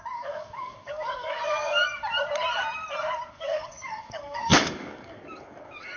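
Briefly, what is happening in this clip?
Several rabbit-hunting hounds baying as they run a rabbit on the trail, with their cries overlapping.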